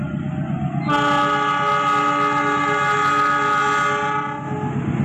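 KAI CC206 diesel-electric locomotive sounding its horn as it approaches: one loud chord of several tones, starting about a second in and held for about three seconds, then fading. The diesel engine's steady low throb runs beneath it.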